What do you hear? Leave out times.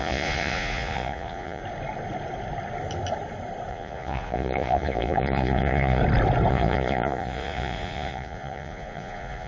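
A scuba diver breathing through an Aqua Lung regulator underwater.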